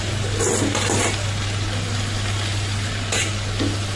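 Steady sizzle of onion-tomato masala frying in a pan as cubed raw potatoes are tipped in from a steel colander, with a few light knocks and clatters of the potatoes and colander against the pan, a cluster about a second in and one more near the end.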